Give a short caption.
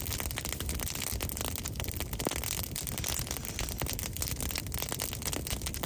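Wood campfire crackling, with many irregular sharp snaps.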